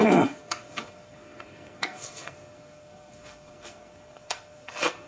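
Thin sheet steel being flexed by hand over a rounded form in a bench vise, bending its edge into a curve: a loud wobbling flex whose pitch falls, just after the start, then scattered light metallic clicks and taps as the sheet shifts against the vise.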